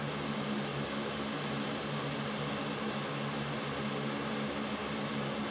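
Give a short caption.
Four turboprop engines of a Lockheed Martin C-130J Super Hercules running as it taxis.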